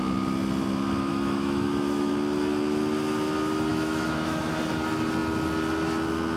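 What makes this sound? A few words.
scooter engine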